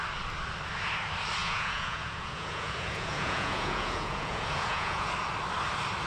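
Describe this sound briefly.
Airliner engines running loud and steady at close range.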